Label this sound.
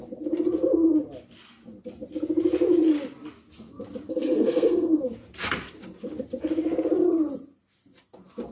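pigeon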